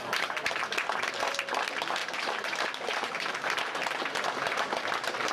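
A roomful of people applauding: many hands clapping densely and steadily.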